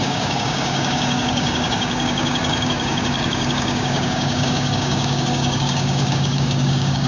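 Combine harvester running while it cuts wheat: a steady engine drone with a fast, even rattle of working machinery over it.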